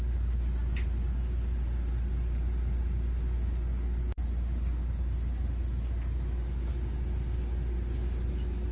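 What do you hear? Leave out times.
Cabin noise inside a Taiwan Railways EMU3000 electric multiple unit.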